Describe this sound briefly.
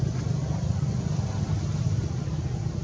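Steady low rumbling background noise.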